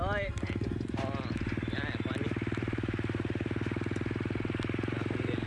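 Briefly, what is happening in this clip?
A 125cc dirt bike's small single-cylinder engine running steadily as it is ridden through rainwater and mud.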